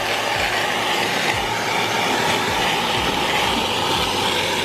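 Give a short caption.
Vacuum cleaner running steadily at full suction, its crevice nozzle drawn over truck floor carpet with a rubbing, scraping hiss.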